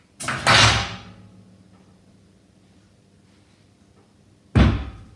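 Two loud bangs: the first about half a second in, with a doubled start and dying away over about half a second; the second sharper, about four and a half seconds in, fading quickly.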